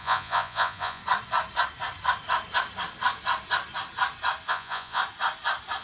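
Model steam locomotive running with a steady, even chuffing of about four hissy puffs a second.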